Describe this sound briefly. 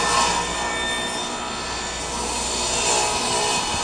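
Table saw running and cutting through a glued-up board of teak, alder and oak strips.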